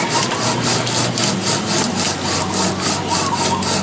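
Window screen soaked in primer scrubbed rapidly back and forth around a rusty metal pipe: an even, rasping rub of repeated strokes as the screen sands the rust while laying on primer.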